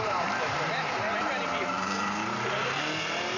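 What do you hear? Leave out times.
Suzuki Swift GTI's four-cylinder engine revving hard as the car launches from a standing start and accelerates through the gears, its pitch rising and dropping with each shift.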